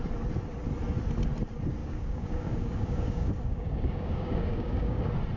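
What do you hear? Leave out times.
Wind buffeting the microphone over the rumble of mountain bike tyres on a dirt trail, with frequent small clatters and knocks from the bike jolting over rough ground.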